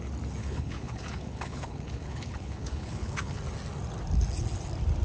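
Spinning rod and reel being worked against a hooked fish: faint scattered clicks over a low steady rumble on the microphone, with two heavier thumps in the second half.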